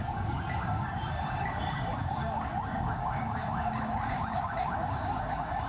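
Heavy rain falling on a paved plaza, with a steady wavering, siren-like wail over it.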